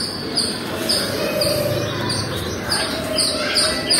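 A bird chirping over and over, a short high chirp about twice a second.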